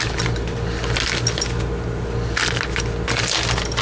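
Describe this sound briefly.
Small metal gun parts clinking and shifting inside thin zip-lock plastic bags as the bags are handled, with plastic crinkling; the clicks and rustles come in irregular clusters.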